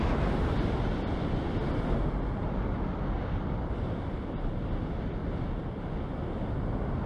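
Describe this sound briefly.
Wind rushing over the microphone of a hang glider's wing-mounted camera in flight.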